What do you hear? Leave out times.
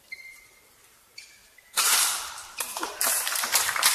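Badminton rackets striking the shuttlecock in a rally.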